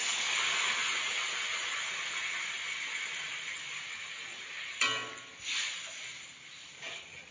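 Hot water poured onto oil-fried spice paste in a steel kadai, hissing and sizzling loudly at first and slowly dying down as the gravy forms; the masala had been fried until its oil separated. About four and a half seconds in comes a sharp metal clank, then a few softer knocks as the spatula stirs.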